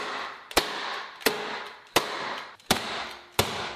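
A 2011 MacBook Pro laptop banged hard and repeatedly on a wooden table, about six loud bangs, evenly spaced about two-thirds of a second apart, each with a short ring after it. It is being knocked to shake loose a credit card stuck in it.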